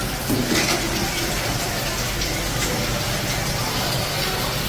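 Steady running water from a tap, with a low hum and indistinct voices underneath.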